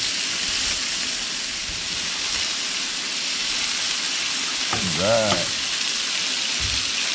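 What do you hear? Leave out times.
Walleye fillets frying in butter on a Blackstone flat-top griddle, a steady sizzle throughout.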